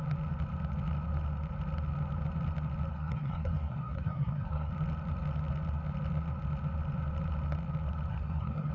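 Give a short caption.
Steady wind rumble and tyre road noise picked up by a camera mounted just below a road bike's handlebars while riding.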